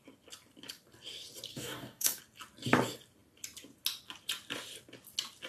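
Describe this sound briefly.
A person chewing braised chicken close to the microphone: many short, irregular mouth clicks and smacks.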